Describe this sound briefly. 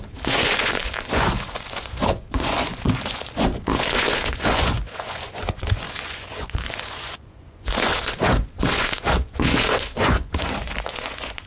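Pink floam slime packed with tiny foam beads being squeezed and pressed by hand, giving an irregular run of crunching, crackling pops as the beads are crushed.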